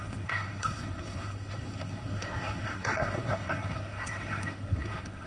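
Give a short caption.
A spatula scraping condensed milk out of a bowl and stirring it into a wet mango and paneer mixture in a non-stick pan. A few sharp knocks of the spatula against the bowl and pan come through.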